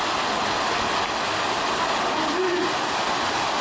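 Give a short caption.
Waterfall running: a steady, even rush of falling water.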